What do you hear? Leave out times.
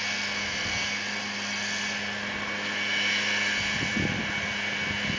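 Steady outdoor background hum and hiss, like a distant engine drone.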